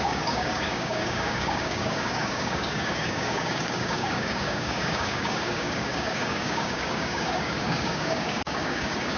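Steady trickling and splashing of aquarium water, which drops out for an instant about eight and a half seconds in.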